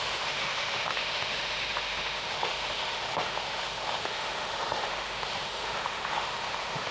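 Pieces of liver sizzling steadily in hot oil in a pan over high heat, with a few sharp clicks. The loudest click comes about three and a half seconds in.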